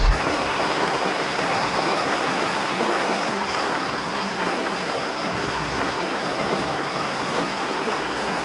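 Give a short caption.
Shallow mountain stream running over rocks, a steady rush of water.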